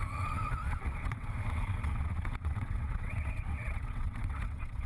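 Brushless electric motor of a Traxxas Rustler VXL RC truck whining as it drives, its pitch rising in the first second and again around three seconds in. Under it is a heavy wind rumble on the truck's onboard microphone, and gravel ticks against the truck.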